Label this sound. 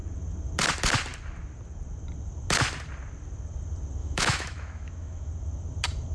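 rifle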